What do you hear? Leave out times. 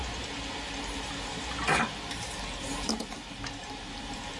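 Handling noise as a wire is wrapped around the pins of a small relay on a tabletop: three short knocks and scrapes.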